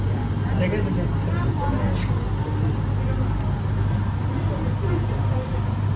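Scattered, indistinct voices of nearby people over a steady low hum of outdoor city noise.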